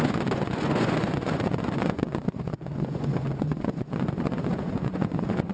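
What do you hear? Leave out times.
Racing powerboat's engine running at speed, heard from on board over the rush of wind and water.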